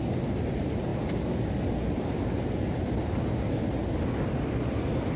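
Steady rushing of a waterfall: an even noise with no breaks or distinct events.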